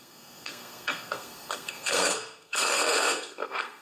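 Cordless drill-driver backing out cover screws. It runs in two short bursts, one a little after two seconds in and a slightly longer one about three seconds in, with light clicks and knocks of handling in between.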